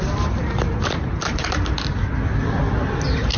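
A deck of tarot cards being shuffled by hand, with short, irregular card flicks coming in small clusters.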